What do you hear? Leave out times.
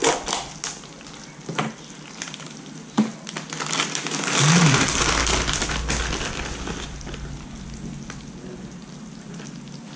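Crinkling and rustling with scattered clicks and knocks as more cheese is put on top of the baked eggplant parmesan.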